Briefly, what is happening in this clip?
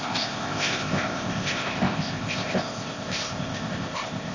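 Passenger coaches of a departing train rolling past close by, their wheels clattering over the rail joints in a steady clickety-clack.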